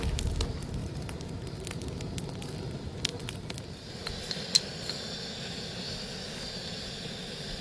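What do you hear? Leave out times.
Camping gas stove burner hissing steadily under a pot of coffee and milk.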